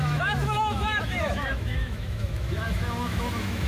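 Suzuki Jimny 4x4's engine running steadily at low speed as it crawls through a muddy rut, with a steady low tone that drops away about a second in. Voices call out over it.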